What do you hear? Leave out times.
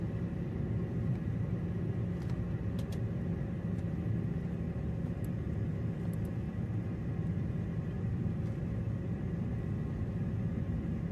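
Steady engine rumble of an Airbus A330 taxiing at low power, heard inside the cabin from a window seat over the wing, with a faint steady high tone.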